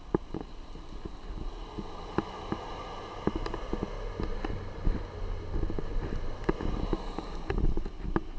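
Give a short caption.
Pickup truck driving over a rough, overgrown forest track, heard from the truck bed: a low, muffled rumble with many knocks and rattles.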